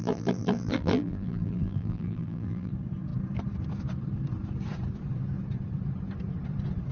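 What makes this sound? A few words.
insects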